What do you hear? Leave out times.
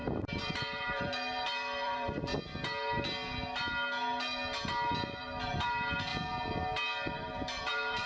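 Church bells pealing: several bells struck over and over, their tones ringing on and overlapping.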